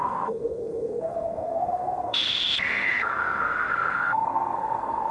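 Noise from a Feedback Static module through a resonant filter whose cutoff is stepped by a sample and hold with no slew, so the whistling wind jumps abruptly from one random pitch to the next every half second to a second. It jumps up to a high whistle about two and a half seconds in, then steps back down to a middle pitch.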